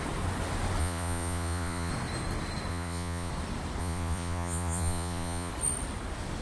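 Steady city street traffic noise, a low rumble of vehicles, with one brief knock about five and a half seconds in.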